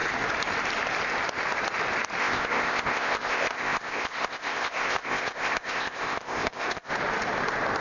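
Audience applauding, a dense patter of many hands clapping; in the middle it thins so that separate claps stand out, then fills in again near the end.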